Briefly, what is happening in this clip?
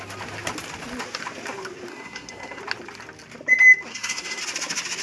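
Racing pigeons cooing, low rolling calls repeated over and over.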